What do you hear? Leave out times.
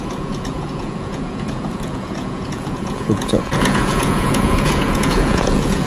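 Apheresis machine running.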